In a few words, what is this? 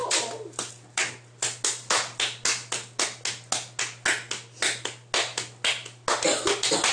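hand slaps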